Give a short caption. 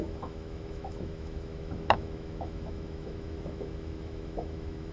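Steady hum of a Minn Kota Terrova electric trolling motor holding the boat in place, with a low rumble underneath and a few sharp knocks on the boat scattered through.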